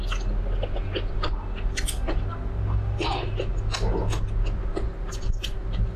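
Close-miked eating of dumplings in chili oil: wet chewing with irregular sharp lip smacks and clicks. A steady low hum lies underneath.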